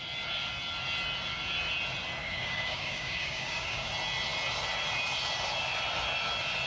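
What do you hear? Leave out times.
Boeing 727's Pratt & Whitney JT8D turbofan engines running.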